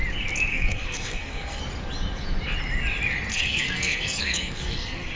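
Small birds chirping and twittering in short calls over a low, steady outdoor rumble.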